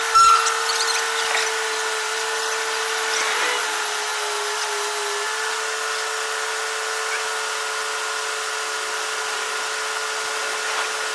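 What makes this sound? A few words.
crane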